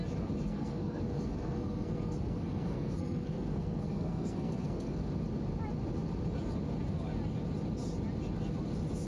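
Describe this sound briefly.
Airbus A320-200 cabin noise on approach with flaps extended: a loud, steady rumble of the engines and rushing air, with a steady hum running over it.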